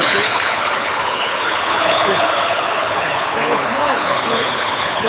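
Indistinct chatter of players and spectators echoing in a large gymnasium, with a few light knocks.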